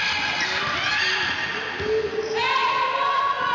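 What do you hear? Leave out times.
Basketball game in a gymnasium: the ball bouncing on the court while players and spectators call out, all echoing in the hall.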